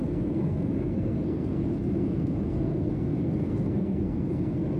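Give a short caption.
Steady cabin noise inside a Boeing 737-800 in flight: the CFM56-7B engines' low roar mixed with the rush of airflow, unchanging throughout.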